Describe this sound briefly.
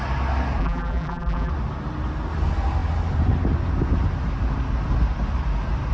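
Car driving at highway speed: a steady low rumble of road and tyre noise.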